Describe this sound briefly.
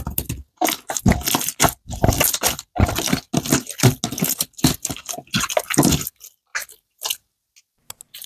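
Clear glitter slime being squished, poked and stretched by hand.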